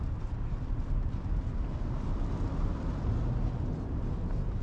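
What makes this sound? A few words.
traffic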